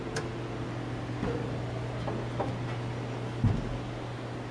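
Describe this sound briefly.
A steady low hum, like a ventilation fan or air-conditioning unit.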